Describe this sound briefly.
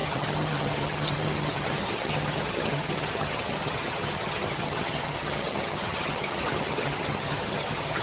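Steady rain falling on the ground and roofs.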